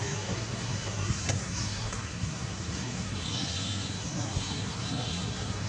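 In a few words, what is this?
outdoor ambience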